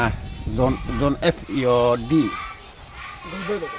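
A man speaking Somali into a handheld microphone, in short phrases with pauses, quieter toward the end.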